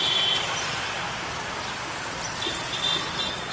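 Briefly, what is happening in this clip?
A flock of house sparrows chirping at a feeding tray over a steady background hum.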